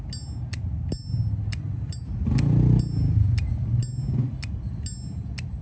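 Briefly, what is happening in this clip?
Zippo lighter lid flicked open and snapped shut again and again.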